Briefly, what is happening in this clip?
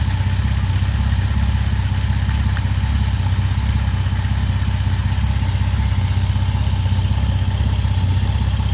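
Vauxhall Senator's C30NE 3.0-litre straight-six engine idling steadily with an even low rumble.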